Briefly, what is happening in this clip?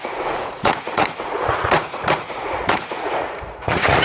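Rapid strings of 9mm pistol shots from a Glock 17 Gen 5, fired in quick succession with brief pauses between strings. Each shot is sharp and echoes.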